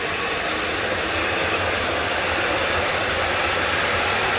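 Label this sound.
electric train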